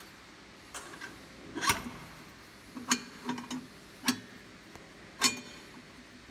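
Stainless-steel machine parts knocking and clinking against the steel hopper as they are fitted by hand: about seven short, sharp metallic clinks, loudest about two seconds in and again near five and a half seconds.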